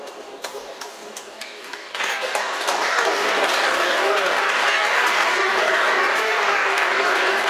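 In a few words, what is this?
applause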